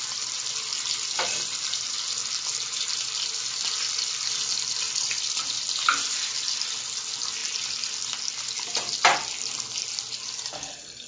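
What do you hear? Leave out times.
Bacon sizzling loudly in a hot cast-iron skillet: a steady spitting hiss, broken by a few clicks of a metal spatula against the pan.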